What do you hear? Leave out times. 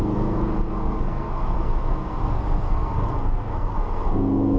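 Subaru BRZ's flat-four boxer engine, fitted with unequal-length headers and a Perrin exhaust, heard from inside the cabin under hard driving over steady road rumble.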